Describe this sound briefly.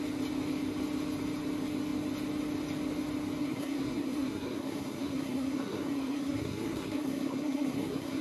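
Large hammer mill wood crusher running steadily, crushing dry wood chips into sawdust: a steady hum over a constant rushing noise.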